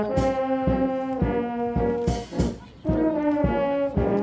Площа Перемоги, Костянтинівка, Донецька область, Украина - Игра летнего духового оркестра
Звуки сквера и игра духового оркестра